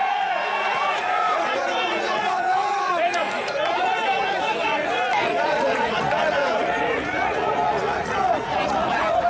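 Several voices shouting and calling over one another on a football pitch during play, from players, coaches and onlookers.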